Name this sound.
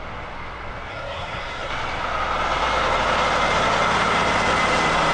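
truck engine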